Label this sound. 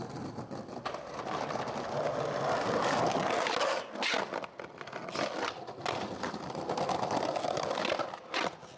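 skateboard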